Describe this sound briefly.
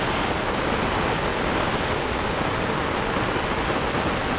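Spinning propellers and brushless motors of a 5-inch FPV quadcopter, heard through a microphone mounted on its frame: a loud, steady rushing hiss with a faint steady hum tone underneath.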